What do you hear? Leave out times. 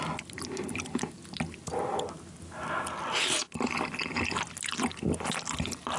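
Close-miked eating of linguine in a spicy cream tteokbokki sauce: wet slurping of saucy noodles and chewing, with frequent mouth clicks and several louder slurps.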